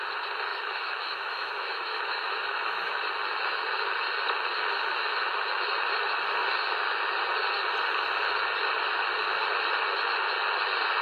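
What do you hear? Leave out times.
President Jackson CB transceiver hissing with steady receiver static through its speaker, squelch open and no voice coming through.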